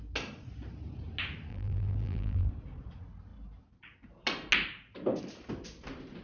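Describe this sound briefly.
Sharp clicks and clacks of a snooker shot: the cue tip striking the cue ball and the balls colliding.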